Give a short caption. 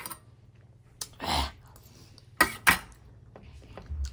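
Close-miked chewing and mouth noises of a person eating, with irregular wet clicks and several louder short bursts.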